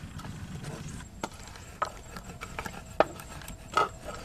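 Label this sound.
knocks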